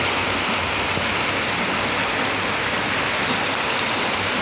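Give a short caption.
Floodwater rushing through a city street: a loud, steady rush of water.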